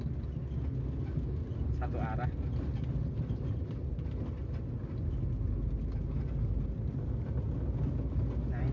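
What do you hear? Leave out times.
Cabin sound of a 2007 Daihatsu Terios TX on the move.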